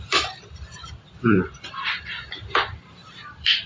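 A person eating with sharp mouth-smacking clicks, three in all, and a short hummed "mm" about one and a half seconds in.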